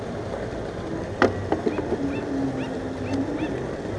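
Steady wind and water noise, with two sharp clicks about one and a half seconds in, followed by a run of short high chirps and a low held tone.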